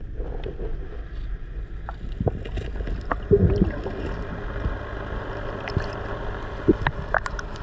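Muffled underwater noise picked up by a submerged camera: a steady low rumble with scattered sharp clicks, a short wobbling sound about three and a half seconds in, and a brief hiss of noise near the end.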